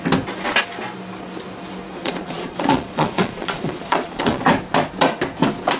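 Aftermarket spoiler knocking and clicking against a Honda CR-V liftgate as it is pushed and shifted by hand to line up its mounting holes: irregular short knocks, coming faster in the second half.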